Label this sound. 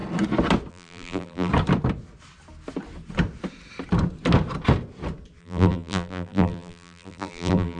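snowmobile engine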